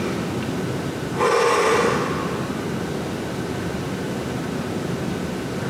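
One audible deep breath from a man, about a second in, rising quickly and fading within under a second, over faint steady room tone.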